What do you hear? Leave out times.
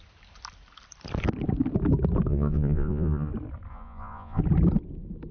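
Muffled water sloshing and gurgling against a camera dipped into a trout stream.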